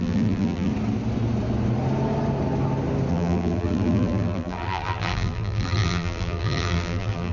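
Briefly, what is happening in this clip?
Car engines: a black classic muscle car's engine runs with a steady low note.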